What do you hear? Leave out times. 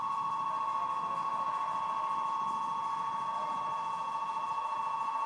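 Electric platform departure bell ringing without a break. It is switched on by station staff at departure time, as the signal that the train is about to leave.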